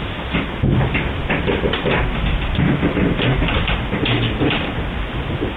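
Handling noise: a scatter of light, irregular clicks and taps, some with a soft low thump, as the recording device is moved by hand along the rifle.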